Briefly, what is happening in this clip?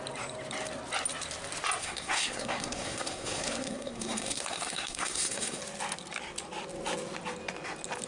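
A dog running and fetching a Frisbee: its footfalls rustle through dry leaves and grass.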